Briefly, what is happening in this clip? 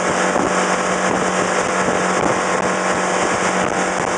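Motorboat engine pulling a tube rider.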